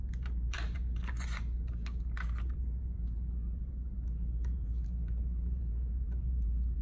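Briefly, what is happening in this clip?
Small irregular clicks, scratches and crackles, in a few clusters, as a weeding hook and fingernails pick and peel small pieces of cut iron-on vinyl off its carrier sheet on a light pad. A steady low hum runs underneath.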